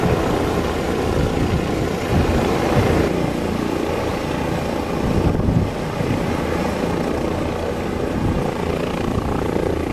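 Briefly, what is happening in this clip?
Leonardo AW169 helicopter's twin Pratt & Whitney PW210A turboshaft engines and main rotor at takeoff power as it lifts off and climbs away.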